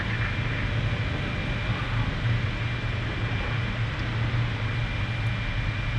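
Steady low rumble and hum of a submersible's interior machinery, with a faint thin high whine running over it.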